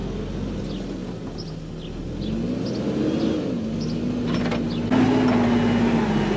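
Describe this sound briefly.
Backhoe loader's diesel engine running and revving up and down under load as its front bucket digs into and pushes soil.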